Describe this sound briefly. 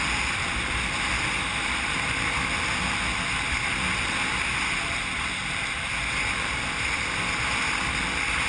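Wind rushing over a helmet-mounted camera as a Kawasaki KLX300 dirt bike rides at speed, its engine running underneath.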